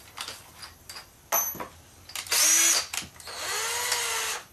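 Cordless drill driving 2-inch deck screws into an OSB subfloor, running in two short bursts with a whine that rises and falls each time, the first the louder. A sharp click comes just before the first burst.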